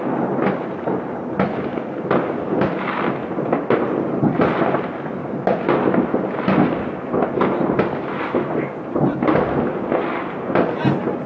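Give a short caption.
Many fireworks going off across a city at once: a dense, unbroken string of overlapping bangs and pops, some louder and nearer, most farther off.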